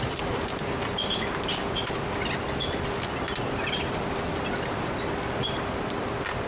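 Scattered light clicks and taps of metal parts and tools being handled while a printer power board is dismantled. A few short high chirps come in between, and a faint steady hum runs underneath.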